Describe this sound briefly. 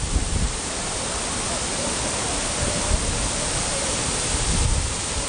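Waterfall and fast-flowing stream: a loud, steady rush of falling and churning water.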